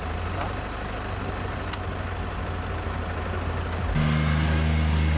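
Jeep Wrangler's engine idling with a steady low hum; about four seconds in it gets louder and fuller.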